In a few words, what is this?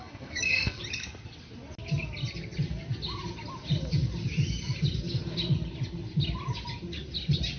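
bird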